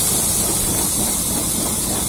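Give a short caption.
Stationary threshing machine running steadily with a loud rushing hiss as wheat sheaves are fed through it.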